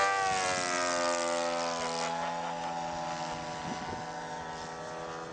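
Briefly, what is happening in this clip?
Engine and propeller of a radio-controlled Hellcat scale model in flight.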